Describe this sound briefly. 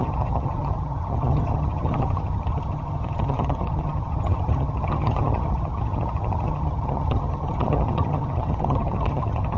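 A cart driving along a gravel road: a steady low rumble of the moving cart and its tyres on gravel.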